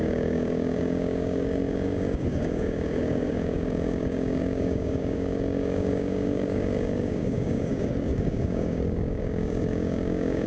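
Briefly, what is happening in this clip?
Suzuki DR-Z250's single-cylinder four-stroke engine running at road speed, with wind rush.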